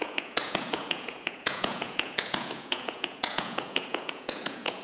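Tap shoes striking the floor in quick clusters of sharp metal taps: reverse cramp rolls, heels first then balls of the feet, in a double, double, single pattern.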